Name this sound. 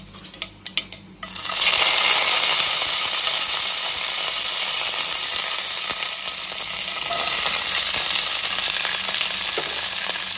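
frying food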